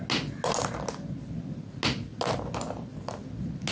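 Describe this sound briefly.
Sticks of Doms white dustless chalk snapping between the fingers.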